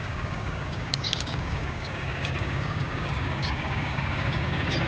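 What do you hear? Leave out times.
Union Pacific 844, a 4-8-4 Northern steam locomotive, working hard at full throttle with a train that includes the DDA40X diesel 6936. Its exhaust and running gear make a steady, heavy, distant rumble that grows louder as the train approaches.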